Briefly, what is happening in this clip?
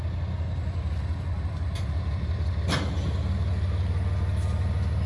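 Union Pacific diesel-hauled freight train passing close by: the steady low rumble of the locomotives and the freight cars rolling over the rails.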